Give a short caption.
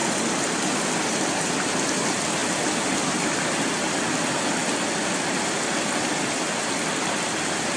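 Steady rush of flowing creek water.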